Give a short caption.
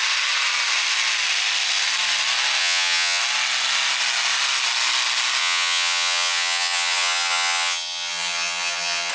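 Multi-engine modified pulling tractors running flat out under load, a loud, dense engine roar whose low pitch wavers as the engines labour.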